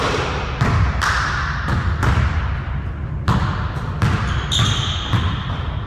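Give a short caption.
A basketball bouncing and thudding on a hardwood gym floor at irregular intervals, each hit echoing in the large hall, with a few short high squeaks from sneakers on the court.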